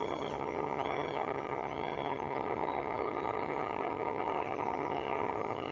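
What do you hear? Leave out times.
Middle spotted woodpecker's slow spring call series.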